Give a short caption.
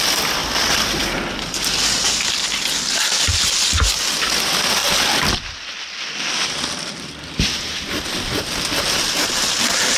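Leaves and twigs rustling, crackling and snapping as an arborist climbs and works among oak branches, with scattered knocks.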